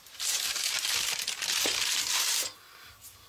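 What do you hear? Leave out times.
Brown paper bag crinkling and rustling in several short bursts as it is handled, filled with tomatoes and set on a scale pan.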